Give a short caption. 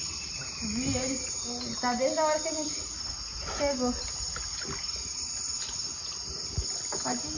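Steady high-pitched insect chorus of the flooded forest, pulsing slowly.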